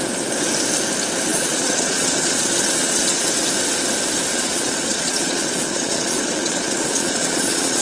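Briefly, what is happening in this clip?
Hot oil sizzling steadily as hand pies deep-fry in a cast-iron pot, with a few sharp clicks of metal tongs against the pot.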